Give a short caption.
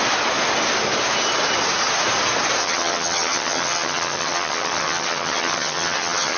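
A long freight train of railway tank wagons rolling past close by. The wheels make a steady rumble and rattle, with a run of quick clicks as the bogies pass.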